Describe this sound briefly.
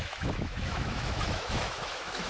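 Gusty wind buffeting the microphone, over the wash of small waves lapping against the shoreline rocks.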